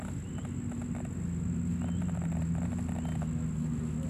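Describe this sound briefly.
Woodland ambience: a steady high-pitched insect drone over a low hum, with a few faint clicks and rustles.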